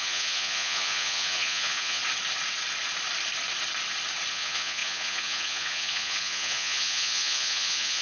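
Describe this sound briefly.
Rainbow trout pan-frying in a mix of butter and olive oil.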